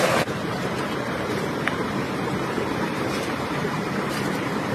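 Steady rush of flowing stream water, louder for the first half-second and then cut down abruptly to an even, quieter rush, with a few faint ticks.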